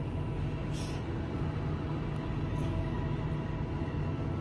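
Steady low drone of an idling truck engine, with a couple of brief scrapes of pliers working at a nail stuck in the tire tread.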